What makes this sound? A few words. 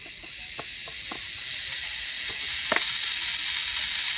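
toy motor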